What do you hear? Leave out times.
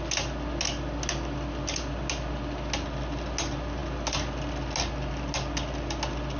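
Two Beyblade Burst spinning tops, Geist Fafnir and Turbo Spryzen, battling in a plastic stadium and striking each other again and again with sharp plastic clacks.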